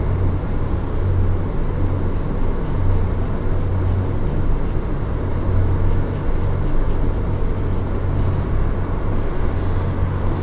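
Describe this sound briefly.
Graphite pencil shading on drawing paper: a continuous scratching made of many short, rapid strokes.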